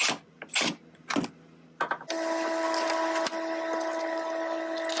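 Milwaukee M18 cordless drill driving in the 7 mm vent-window bolts with three short trigger bursts about half a second apart. From about two seconds in, a steady hum with a constant pitch runs on, stopping shortly before the end.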